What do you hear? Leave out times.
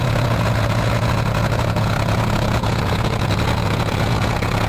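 Supercharged Mopar V8 of a nostalgia front-engine nitro dragster running very loud at a steady cackle.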